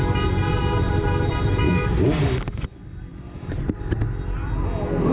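Car horns held in a long, steady blare over low engine and traffic rumble, the celebratory honking of a victory car parade. About two and a half seconds in it cuts off abruptly, leaving quieter street noise with a few sharp clicks.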